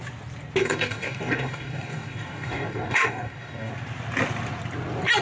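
Puppies jostling at a shared food bowl, with about four short, sharp yelps breaking out among them.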